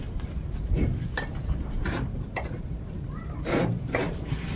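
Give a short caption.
Gloved hands working dry powder in a metal basin: intermittent rubbing and scraping with scattered light clicks.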